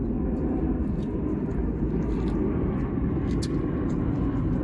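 Soft chewing with scattered small crisp clicks from eating fried chicken and handling its paper wrapper, over a steady low rumble inside a car's cabin.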